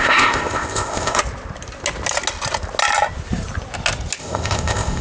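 Sharp mechanical clicks and clacks at irregular spacing, one a ringing metallic clink about a third of half a second in and the loudest pair about two and a half seconds in. The echo of a rifle shot fades away at the start.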